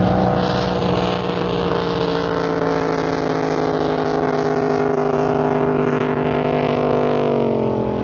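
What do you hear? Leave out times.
Drag boat racing engines at full throttle during high-speed passes. The pitch drops as one boat runs off into the distance, and another boat sweeps past.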